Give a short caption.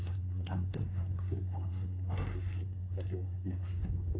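A boat's motor running steadily with a low, even hum, with scattered clicks and knocks over it.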